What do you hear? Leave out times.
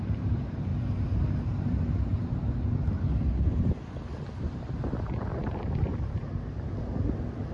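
Wind buffeting the microphone over the low, steady drone of a passing riverboat's engine, with river water washing against the foreshore.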